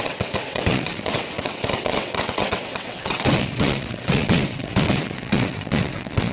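A string of firecrackers going off in a dense, unbroken run of sharp cracks and bangs. From about three and a half seconds in, heavier blasts come two or three a second.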